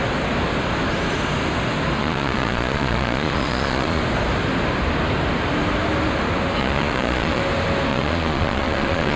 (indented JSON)
{
  "title": "Ville Nouvelle, Tunis, Tunesien - tunis, hotel roof, city night ambience",
  "date": "2012-05-04 21:30:00",
  "description": "Standing on the hotel roof facing the building- and streetscape at night. The sound of the city.\ninternational city scapes - social ambiences and topographic field recordings",
  "latitude": "36.80",
  "longitude": "10.18",
  "altitude": "13",
  "timezone": "Africa/Tunis"
}